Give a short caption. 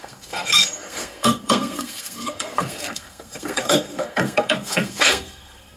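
Metal-on-metal clinks and clatter from handling a lathe's collet chuck and a C-spanner while a bronze bar is clamped in the collet. The clinks come in three short bursts, with quieter gaps between.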